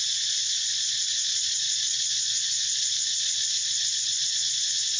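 Steady, shrill insect chorus droning without a break.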